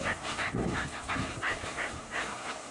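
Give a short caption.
Welsh corgis play-wrestling, giving many short yips and whines in quick succession, with a few dull thumps of bodies.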